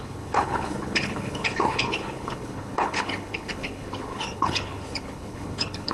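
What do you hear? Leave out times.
Doubles tennis rally on a hard court: sharp racket strikes on the ball, irregularly spaced, mixed with short shoe squeaks.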